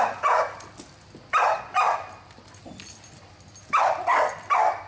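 Dog barking in short, sharp barks: a run of five over the first two seconds, a pause, then four quick barks near the end.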